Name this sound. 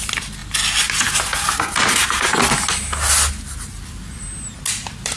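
paper page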